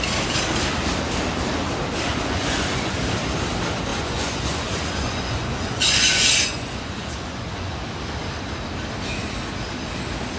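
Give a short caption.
Freight train of autorack cars rolling past on curved track: a steady rumble and clatter of steel wheels.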